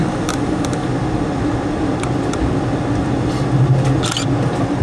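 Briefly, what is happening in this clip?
Passenger train heard from aboard a coach as it pulls out of a station: a steady rumble.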